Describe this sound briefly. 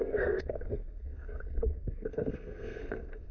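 Muffled underwater sound from a submerged camera in a river: water movement and bubbling, with many small clicks and knocks and a few louder surges.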